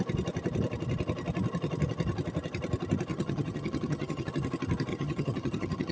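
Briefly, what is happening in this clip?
Small fishing boat's engine running steadily while the boat is underway, with a few momentary dropouts in the sound.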